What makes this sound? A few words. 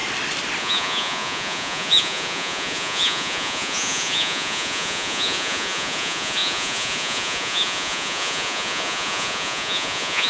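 bird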